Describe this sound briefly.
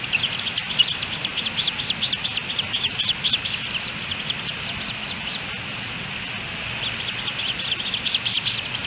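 Ospreys calling.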